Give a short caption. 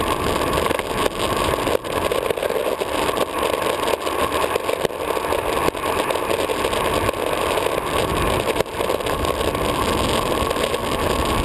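Downhill longboard rolling fast on asphalt: steady roar of the urethane wheels on the road mixed with wind buffeting the board-mounted action camera, with a few brief knocks as the board crosses cracks and seams.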